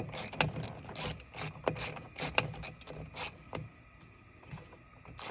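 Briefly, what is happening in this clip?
Hand ratchet wrench clicking in quick runs of strokes as fasteners are run down, with short pauses between the runs.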